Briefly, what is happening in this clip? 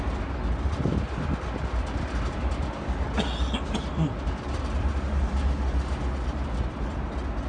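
Steady rumble of the Zocotren, a rubber-tyred tourist road train, heard from on board while it drives along.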